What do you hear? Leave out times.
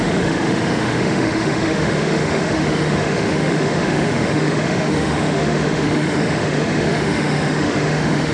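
Rolls-Royce Trent 800 engines of a Boeing 777-200ER heard from inside the cabin, running steadily at low power before takeoff.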